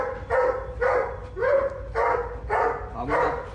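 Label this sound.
dog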